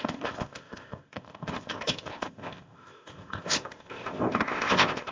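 Plastic packaging clicking and crackling as an action figure is worked out of its taped-in tray, with scattered sharp clicks that turn into a denser, louder crinkling near the end.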